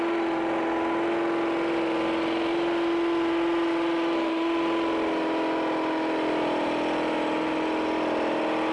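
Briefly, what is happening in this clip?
Metabo HPT 18-volt cordless hammer drill running in hammer mode, a masonry bit boring a 1/2-inch hole into a concrete block.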